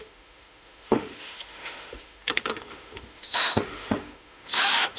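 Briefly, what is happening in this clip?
Hands fitting a steel bolt and nut into a wooden block and turning a screw with a screwdriver: irregular small metal clicks, taps and short scrapes.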